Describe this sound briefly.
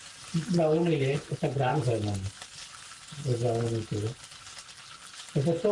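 Ginger and garlic frying in oil in a nonstick wok, sizzling steadily.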